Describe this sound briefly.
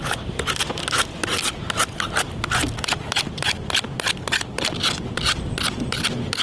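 Buck 110 folding knife shaving a wooden stick.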